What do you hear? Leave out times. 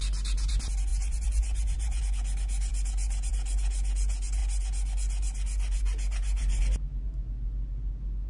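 Sanding on a knife during restoration: rapid, even back-and-forth abrasive strokes with a bright, hissy scrape.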